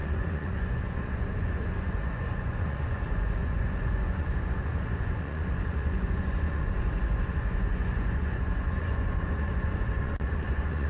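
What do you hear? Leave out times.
Passenger ferry's engine running with a steady low drone and a few constant tones, under an even rushing noise.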